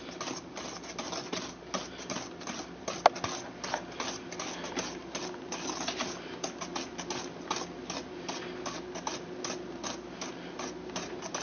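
A wire whisk beating egg yolks and sugar in a stainless steel mixing bowl, its wires scraping and clicking against the bowl in a fast, even rhythm of several strokes a second. One louder clink comes about three seconds in.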